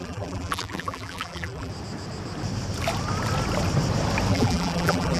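Seawater lapping and trickling around a swimmer close by, with small scattered splashes and drips as she ducks her masked face in and swims off face-down.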